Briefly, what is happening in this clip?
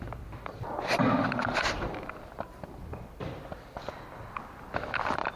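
Handling noise from a handheld camera being carried while walking.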